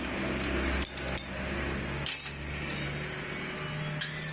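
Small metal parts and a spanner clinking and tapping against each other as diesel injector parts are handled on a workbench. There are a few separate clinks, and the loudest, about two and a half seconds in, rings briefly. A steady low hum runs underneath and fades out after about three seconds.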